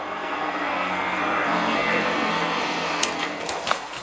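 Rushing noise of a vehicle going past, swelling toward the middle and easing off, with a short click about three seconds in.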